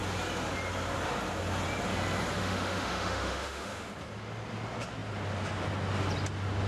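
City street traffic: passing cars with a steady low rumble that eases off a little past halfway and builds again near the end.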